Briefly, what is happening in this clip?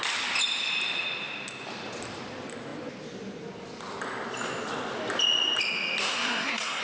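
Table tennis ball clicking off paddles and the table, in short irregular runs of hits and bounces.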